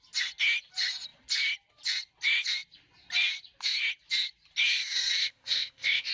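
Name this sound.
Asian koel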